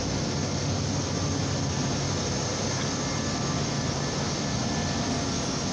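Steady running noise of an automatic tool-change CNC wood router and its shop machinery: a constant low hum with hiss over it, without clear strokes or changes.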